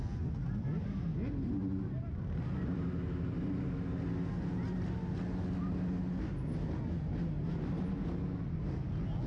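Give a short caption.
Several stationary motorcycle and scooter engines running and being revved. Steady idle in the first part.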